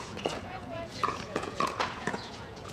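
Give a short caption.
Pickleball paddles striking a plastic ball: sharp pops in an irregular rally rhythm from several courts at once, some near and some farther off. Players' and spectators' voices run beneath them.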